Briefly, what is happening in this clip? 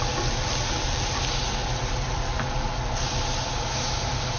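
Blackened coho salmon fillets sizzling in butter in a very hot frying pan.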